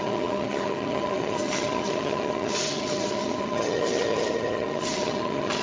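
CNC spring coiling machine running as it coils heavy steel wire into a suspension spring: a steady mechanical whine and rumble, with several short hisses scattered through.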